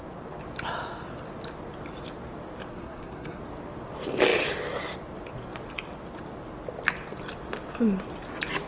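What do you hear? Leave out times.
Close-miked eating sounds: chewing and biting on spicy seafood stew with mussels and rice.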